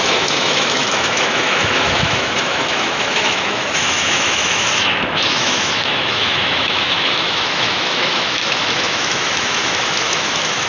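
Heavy rain pouring down: a steady hiss of falling rain with the fine patter of drops striking nearby surfaces.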